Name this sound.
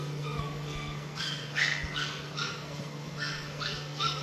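puppy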